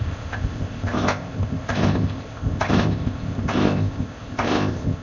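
Stihl 026 chainsaw's recoil starter cord being pulled again and again, five quick zipping pulls about a second apart.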